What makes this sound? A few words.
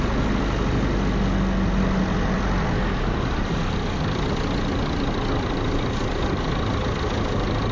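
tractor engine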